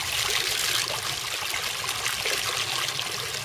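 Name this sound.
weir water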